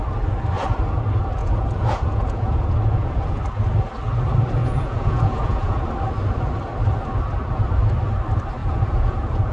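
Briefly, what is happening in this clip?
Car driving: a steady low rumble of engine and road noise.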